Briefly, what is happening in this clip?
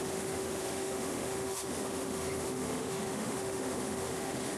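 35mm film projector running: a steady mechanical clatter and whir from the film transport, with a steady hum underneath.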